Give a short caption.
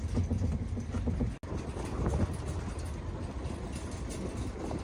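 Wind buffeting the microphone and road rumble from an open galvanised livestock trailer towed behind a car, with the trailer's metal body knocking and rattling over the road.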